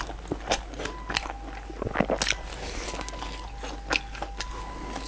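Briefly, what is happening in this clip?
Close-miked eating: biting into and chewing a piece of chocolate-chip bread, with scattered sharp mouth clicks.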